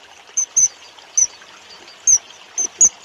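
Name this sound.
bird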